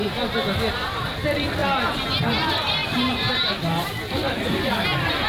Aiguo St., Douliu City - Sellers selling sound
Walking in the market, Sellers selling sound
Yunlin County, Taiwan, 25 January 2017, 10:44